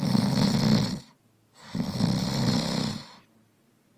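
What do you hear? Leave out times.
Loud snoring.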